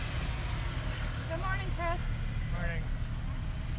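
Steady low rumble of a Jeep Wrangler running at low speed, with faint voices talking in the background.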